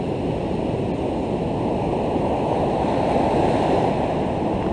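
Ocean surf breaking and washing up the beach: a steady rumbling wash that swells a little about three and a half seconds in.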